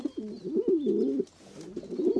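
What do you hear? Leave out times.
Feral pigeon cooing.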